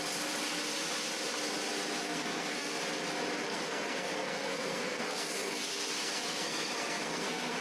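Shark NZ801UKTSB upright vacuum cleaner running steadily on its hard-floor setting as it is pushed over a wooden parquet floor. A higher hiss swells twice, early on and again about two-thirds of the way through.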